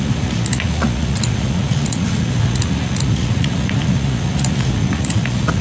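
About a dozen irregular clicks of a computer mouse and keyboard, over a steady low hum.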